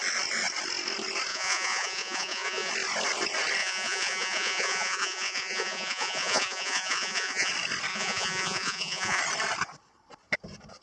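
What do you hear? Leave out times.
Electric jigsaw sawing through plywood in long steady runs.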